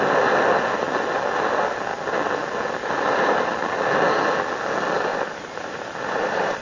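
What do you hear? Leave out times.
Medium-wave AM reception on 639 kHz through a small portable radio's speaker: a steady wash of static and hiss with faint, muffled voices from the broadcast.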